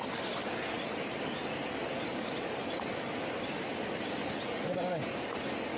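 Insects chirping in a steady, regular high-pitched pulse, a little under twice a second, over constant background noise.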